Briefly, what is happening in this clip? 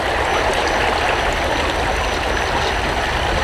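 Shallow rocky stream rushing over stones in a steady wash of water, with a faint low hum that comes and goes underneath.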